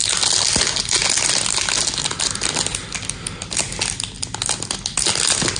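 Foil hockey card pack wrapper crinkling and tearing as it is pulled open by hand, in a run of sharp crackles with a quieter spell about halfway through. The pack does not open easily.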